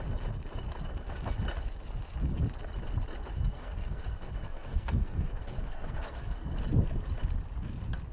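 Raleigh Ascent mountain bike rolling over a rough dirt road: tyres on loose gravel and the bike rattling with irregular knocks and clicks, over a steady low wind rumble on the microphone.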